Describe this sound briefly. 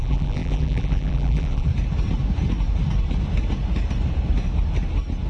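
Passenger train coaches rolling past on the adjacent track: a steady, loud rumble with wheel clatter over the rails.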